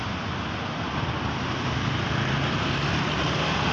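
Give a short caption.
Dense road traffic passing close by.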